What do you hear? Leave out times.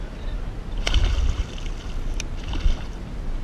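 Water sloshing and splashing against a kayak hull.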